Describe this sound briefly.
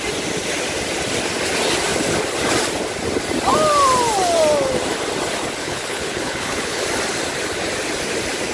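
Rough sea surf breaking and washing over shoreline rocks, with wind buffeting the microphone.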